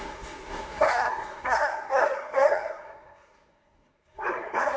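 A dog barking: four barks in quick succession, a short pause, then two more near the end, each echoing off the hard floor and walls of a large room.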